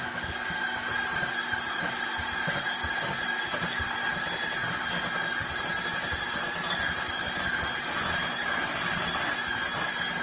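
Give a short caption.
Electric hand mixer running at a steady speed, its beaters churning thick avocado and cocoa pudding in a glass Pyrex bowl; an even motor whine throughout.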